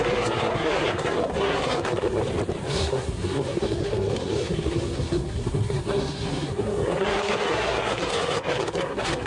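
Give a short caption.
Wind blowing across the microphone, a continuous rushing that swells in gusts several times and eases between them.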